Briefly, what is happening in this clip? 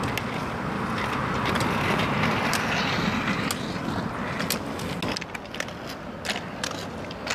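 Roller skis rolling on asphalt.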